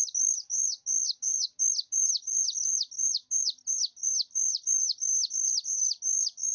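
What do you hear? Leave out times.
Ciung batu (whistling thrush) nestlings begging for food.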